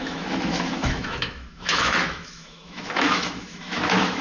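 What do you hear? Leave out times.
Push cable of a drain inspection camera being fed into the pipe, making several short sliding, scraping noises.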